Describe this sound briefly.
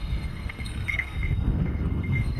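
A yoked pair of bullocks pulling a wooden plough: faint bell-like jingling from their harness comes and goes as they walk, over a steady low rumble.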